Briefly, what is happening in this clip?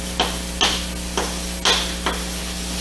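Chalk writing on a chalkboard: a string of irregular sharp taps as the chalk strikes the board, over a steady low hum.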